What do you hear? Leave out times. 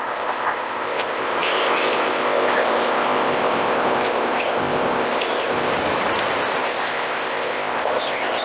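Wind rustling through bamboo leaves in a steady rush.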